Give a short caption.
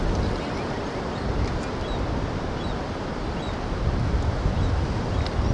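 Steady wash and slosh of shallow surf water around the legs and a long-handled sand scoop being worked in it, with a few light clicks.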